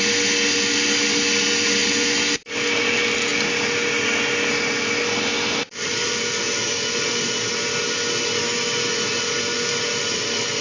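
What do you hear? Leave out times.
Arc welding on a steel pipe against the steady rush and hum of engine-room machinery.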